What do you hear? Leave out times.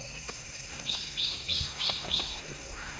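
Outdoor garden ambience.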